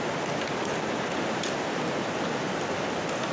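Steady rushing of flowing water, an even hiss that does not let up. A brief rustle comes near the end.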